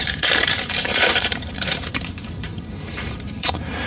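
Foil trading-card pack being torn open and its wrapper crinkled, in two louder bursts within the first second and a half, then softer rustling and a short tick near the end.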